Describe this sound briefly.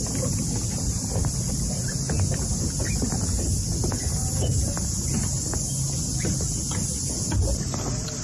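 Footsteps on the wooden plank deck of a hanging footbridge.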